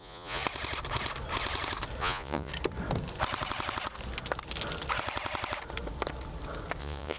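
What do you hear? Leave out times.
Airsoft rifles firing in rapid full-auto bursts, a fast even clatter of shots.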